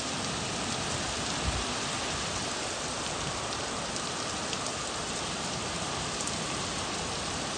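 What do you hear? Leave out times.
Heavy rain pouring down steadily onto concrete and bare ground, a dense, even hiss.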